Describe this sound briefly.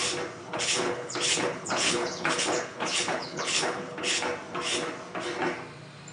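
Homemade air compressor head, a motorcycle cylinder and piston on a motorcycle crankshaft, being turned over slowly.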